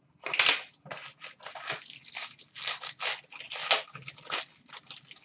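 A trading card box being opened by hand: a quick run of short crinkling, scraping rustles of its packaging.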